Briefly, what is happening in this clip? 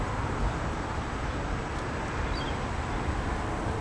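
Wind blowing through the leafy trees with a rustling rush, and wind buffeting the microphone at the low end.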